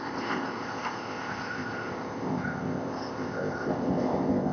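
Caterpillar hydraulic excavator running steadily as it works through demolition debris, with faint high squeals coming and going.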